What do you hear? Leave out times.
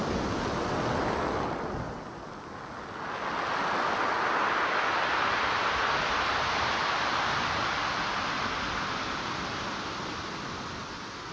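Ocean surf.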